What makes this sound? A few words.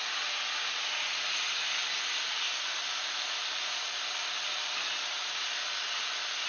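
angle grinder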